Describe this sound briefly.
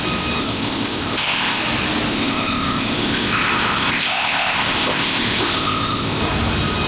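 Fabrication-shop machinery noise: a steady hum.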